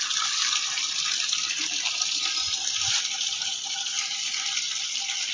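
Water pouring steadily from a plastic jug into the soil of clay flowerpots, with a continuous splashing. It cuts off suddenly just before the end.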